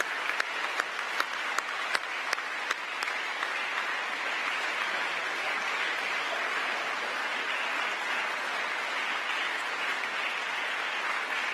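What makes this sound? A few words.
applause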